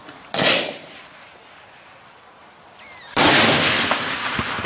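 Daytime salute firework shells exploding. There is a sharp bang about half a second in, then a much louder blast a little after three seconds that fades off in a long rolling tail.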